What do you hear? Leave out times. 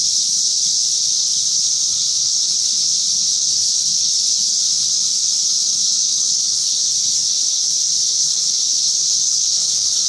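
Chorus of Brood V 17-year periodical cicadas (Magicicada): many insects calling at once in a steady, high-pitched, unbroken drone.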